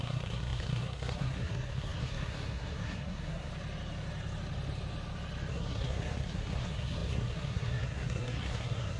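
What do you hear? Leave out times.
John Deere 5105 tractor's three-cylinder diesel engine running steadily under load while pulling a fully loaded soil trolley.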